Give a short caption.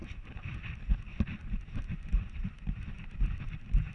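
A camera strapped to a border collie's harness being jostled as the dog moves: many irregular low bumps and rubbing against the mount, with wind on the microphone.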